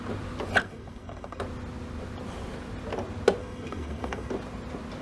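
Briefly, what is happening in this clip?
Hands working fabric out from under a sewing machine's hemmer foot, with irregular light clicks and taps from the fabric and machine parts over a low background.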